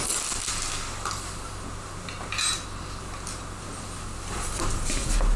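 Handling of a plastic trading-card holder on a table: a few separate soft clicks and scrapes, with a dull low thump near the end.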